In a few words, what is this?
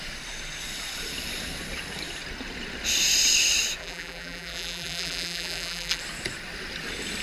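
scuba regulator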